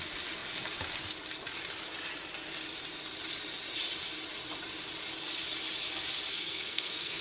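Steak and bacon strips sizzling steadily in hot bacon grease in a cast iron skillet, with a couple of brief knocks near the end.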